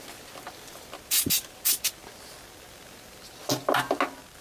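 Light clicks and taps of a jig saw's disassembled metal gear housing being handled and turned over by hand: two clicks about one and a half seconds in, one more shortly after, and a quick cluster of three near the end.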